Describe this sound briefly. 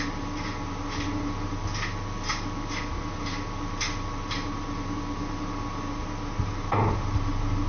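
Kitchen handling sounds over a steady low hum.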